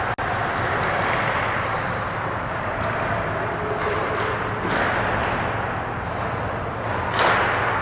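Indoor ice-rink ambience during hockey play: a steady hiss and hum of the arena with echoing scrapes of skates on ice, the loudest scrape about seven seconds in. The sound drops out for an instant just after the start.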